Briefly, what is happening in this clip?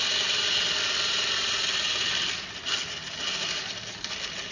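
Single-needle industrial lockstitch sewing machine stitching a pintuck fold in fabric.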